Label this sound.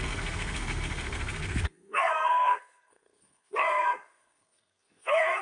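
dog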